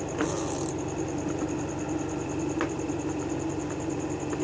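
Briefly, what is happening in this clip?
White Westinghouse CSW6000 semi-automatic washing machine's wash motor running with a steady hum and a faint high whine.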